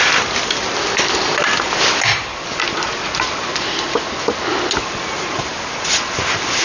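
Scattered light knocks and clicks as firewood is handled in a wooden log carrier and a wooden woodshed door is shut and latched. Near the end come faint steps through snow.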